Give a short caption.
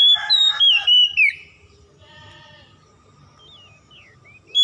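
Oriental magpie-robin (kacer) singing.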